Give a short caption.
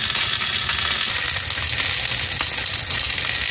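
Sausages sizzling and crackling in hot fat in a frying pan, a steady hiss dotted with small spits.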